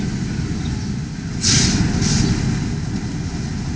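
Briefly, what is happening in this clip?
Car engine idling steadily, heard from inside the cabin, with a few brief hissing noises.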